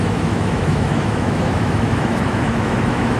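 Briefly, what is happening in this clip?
Road traffic: cars driving past steadily.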